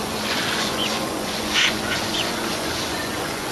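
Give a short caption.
Scattered short, faint chirps of birds in the background, with a few brief rustles standing out above them.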